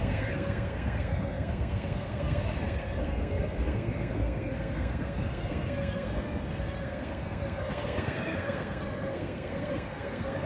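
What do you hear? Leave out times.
Norfolk Southern intermodal freight train's double-stack container cars and empty well cars rolling past: a steady rumble of steel wheels on rail, with a steady high wheel squeal.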